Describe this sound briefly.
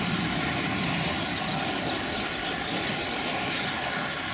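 A UAM216 rail maintenance vehicle hauling a herbicide-spraying wagon, running away along the track.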